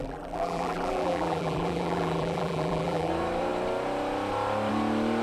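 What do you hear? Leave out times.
Ferrari 599 GTB's naturally aspirated V12 on a chassis dyno.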